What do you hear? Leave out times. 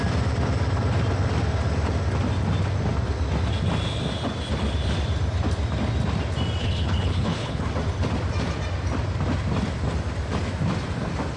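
Diesel-electric locomotive hauling a long passenger train, a steady low engine drone under the rattle and clatter of carriage wheels over rail joints and points.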